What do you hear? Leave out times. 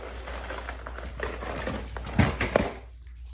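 Groceries being handled close up: a cardboard box of frozen sorbet and its packaging rustling and bumping, with scattered clicks and knocks.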